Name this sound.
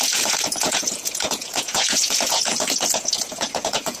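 frying oil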